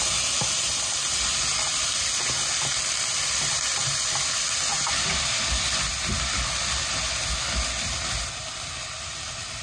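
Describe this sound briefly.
Kitchen knocks and clatter of utensils and cookware.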